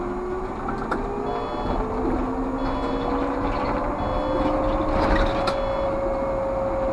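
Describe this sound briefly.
Škoda 30Tr trolleybus's electric traction drive whining, rising in pitch as it accelerates, holding steady.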